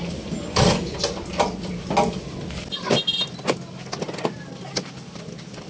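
A string of knocks and clicks, the loudest about half a second in and about two and a half seconds in, over a low steady hum that stops just after the second loud knock.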